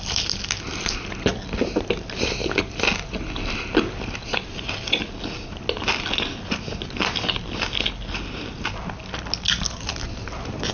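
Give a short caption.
Close-miked biting and chewing of deep-fried dry chicken lollipop.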